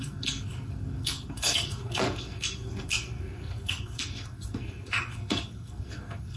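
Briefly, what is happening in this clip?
Close-up eating sounds: irregular wet clicks of lip smacking, chewing and finger licking while eating turkey leg by hand, over a low steady hum.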